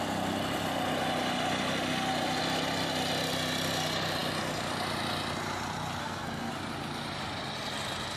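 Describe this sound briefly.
A small dune buggy's engine runs and revs up and down as it is driven across a field.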